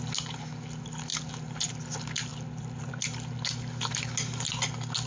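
Close-up crunchy chewing: a person biting and chewing a hard, dry piece of meat snack likened to hardtack, with sharp crunches at irregular intervals, about two a second.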